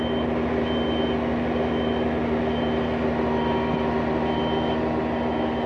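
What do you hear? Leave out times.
Heavy construction equipment engine running steadily.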